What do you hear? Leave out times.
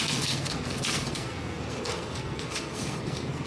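Newspaper rustling and crinkling under a kitten's paws as it pounces and scrabbles on it. The crackles come in three flurries.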